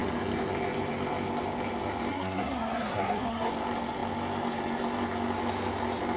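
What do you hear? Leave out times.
Steady mechanical hum made of several held tones, like an engine or machinery running.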